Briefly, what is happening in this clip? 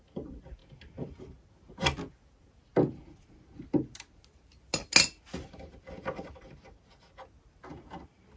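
Steel chisel scraping and picking at the old wood of a chest in short, separate scrapes.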